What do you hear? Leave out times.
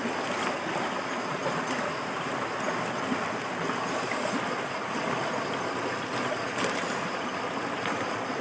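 River water flowing steadily past a rocky bank, an even rushing noise.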